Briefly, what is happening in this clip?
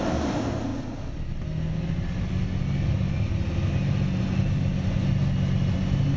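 Diesel engine of a large John Deere tractor running in a corn field.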